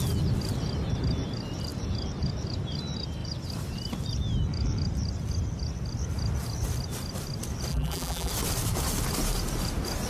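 Insects chirping in an even, steady pulse over an outdoor savanna ambience with a low rumble, and a louder rush of noise about seven and a half seconds in that lasts a second or so.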